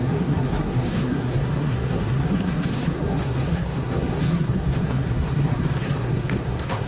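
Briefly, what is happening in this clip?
Marker pen drawing on paper: faint, short scratchy strokes at irregular intervals as lines and dashes are drawn, over a steady low room hum.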